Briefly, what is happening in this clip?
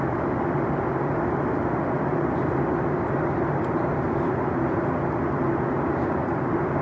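Steady cabin noise inside a Boeing 737 MAX 8 in descent: its CFM LEAP-1B turbofans and the airflow past the fuselage make an even rush with a low hum under it.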